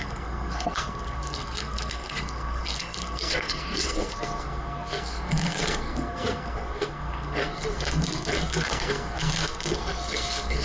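Close-up chewing and wet mouth sounds of a person eating a soft KFC taco, with scattered small crunches, clicks and crinkles of its paper wrapper.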